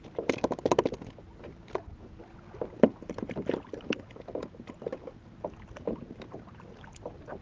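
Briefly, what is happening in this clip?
Sea water lapping and sloshing against a small kayak's hull, swelling and fading, with many small clicks and knocks throughout.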